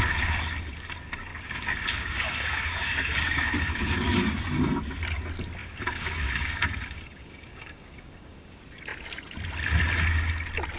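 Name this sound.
paddleboard paddling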